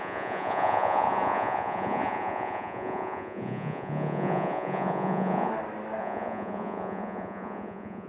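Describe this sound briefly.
Renault Clio rally car's engine revving hard, its pitch climbing and dropping back again and again through gear changes and cornering.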